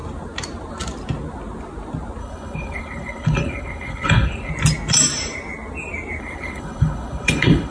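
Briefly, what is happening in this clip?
Scattered light metal clicks as transmission gear shafts are fitted into an aluminium engine crankcase.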